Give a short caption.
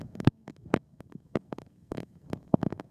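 Fidget spinners spinning on a wooden tabletop.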